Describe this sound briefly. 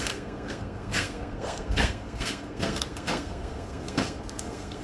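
Bubble wrap rustling and crinkling as the parts of a bicycle repair stand are unwrapped and handled, with irregular clicks and light knocks of the plastic and metal parts, over a steady low hum.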